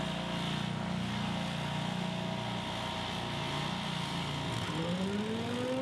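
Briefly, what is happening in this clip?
Gas-engine leaf blowers, a Scag Windstorm stand-on blower and a backpack blower, running steadily with a blowing hiss.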